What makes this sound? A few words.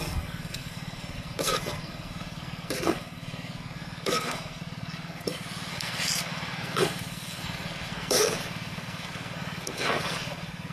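wok spatula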